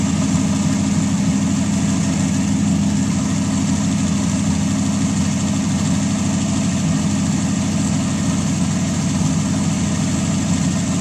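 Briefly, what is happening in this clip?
320 cubic-inch Buick straight-eight racing engine running steadily at idle, an even, unchanging note.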